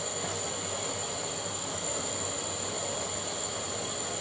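Portable gas burner on an LPG cylinder, its flame hissing steadily under a pot, with a thin steady high tone above it and a faint click near the end.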